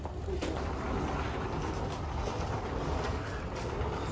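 Steady background noise of a large store interior: an even low hum with a faint wash of distant activity and no distinct events.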